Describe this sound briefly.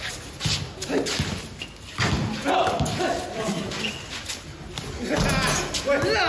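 A basketball bounces and thuds on a concrete court, with scattered impacts and men's voices calling out across the court.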